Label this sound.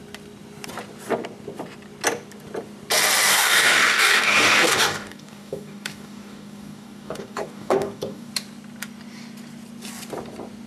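cordless screwdriver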